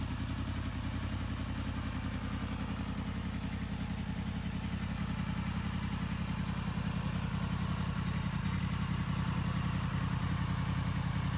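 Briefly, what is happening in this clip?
Yamaha MT-10 SP's crossplane inline-four, breathing through a Yoshimura Alpha exhaust, idling steadily.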